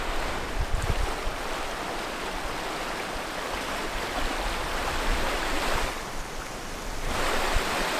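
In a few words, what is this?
river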